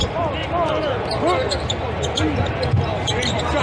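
A basketball being dribbled on a hardwood court in an arena, repeated bounces with one louder bounce about two and a half seconds in.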